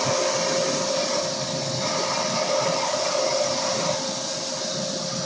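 Shop vacuum running as a blower, its hose pushing air into a handmade jet engine to spin the turbine up: a steady rushing hiss with one steady tone.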